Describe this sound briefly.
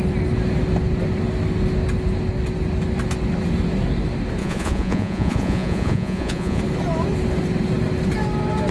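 Cabin noise of an Airbus A321-231 taxiing, its IAE V2500 engines at low power.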